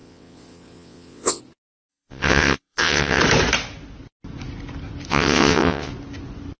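A single sharp click, then three loud bursts of dry kibble rattling and rustling against a hand and the open paper food bag as a handful is scooped out and shaken in a closed fist.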